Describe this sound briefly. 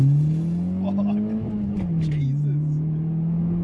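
Car engine revving up, its pitch climbing with a few sudden drops like gear changes.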